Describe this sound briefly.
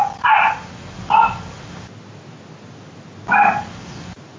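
A dog barking in short single barks: about four in quick succession.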